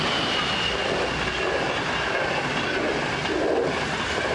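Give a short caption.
Level-crossing warning bells ringing steadily while a train passes through the crossing.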